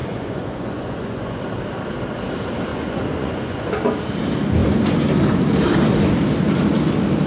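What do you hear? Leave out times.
Caterpillar 349E tracked excavator travelling, its steel tracks squealing and clanking over the running diesel engine.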